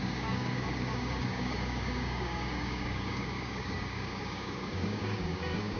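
Kubota rice combine harvester running steadily as it cuts rice: a diesel engine hum with the whirr of the cutting and threshing machinery, the pitch shifting slightly a couple of times.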